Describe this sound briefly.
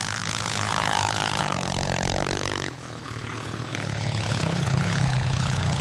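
Vintage scrambles motorcycles, among them a Clews Stroka, racing on a grass course, their engines revving and easing so that the pitch rises and falls.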